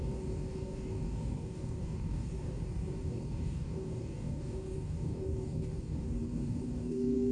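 Jet airliner engines heard from inside the cabin as the plane lines up on the runway: a steady low rumble with a steady whine. Near the end a second, lower whine joins and the pitch begins to rise as the engines spool up for take-off.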